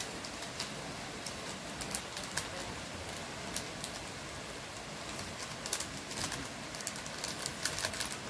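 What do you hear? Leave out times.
Small plastic seasoning sachets crinkling and ticking as they are torn open and shaken out over a plate of noodles, in faint, irregular little clicks and rustles.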